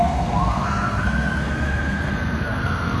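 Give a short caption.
Fire engine sirens in a slow wail: each rises quickly.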